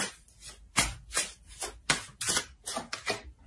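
A deck of tarot cards being shuffled by hand: a string of short, irregular slaps and clicks of card on card, about three a second.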